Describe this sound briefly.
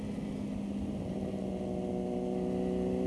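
Motorcycle engine heard onboard while riding a wet track.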